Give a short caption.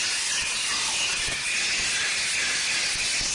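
High-pressure steam jet from a steam-cleaner gun hissing steadily as it blasts an engine cylinder head.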